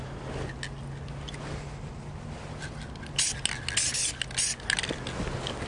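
Aerosol spray-paint can hissing in several short bursts a little past the middle, laying dark green paint on an air rifle's stock, over a steady low hum.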